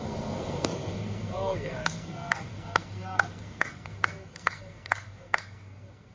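Cricket bat striking the ball once, about a second in, then spaced hand claps, about two a second, applauding the boundary four.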